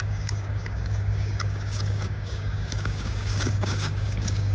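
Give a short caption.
Scattered light clicks and rustling from handling gear: a folding metal compass slipped into a fabric pouch and the pouch flap worked, over a steady low hum.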